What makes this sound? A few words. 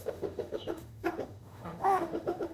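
chicken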